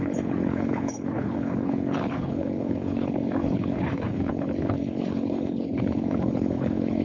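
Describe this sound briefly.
Royal Enfield Bullet 350's single-cylinder engine running at a steady cruise, with scattered clicks.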